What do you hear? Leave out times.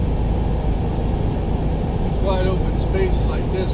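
Steady low road and engine rumble inside a vehicle's cabin while driving at highway speed.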